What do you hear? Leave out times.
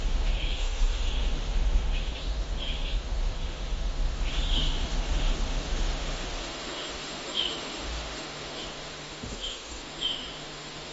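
Tropical forest ambience: a steady high insect drone with scattered short bird chirps.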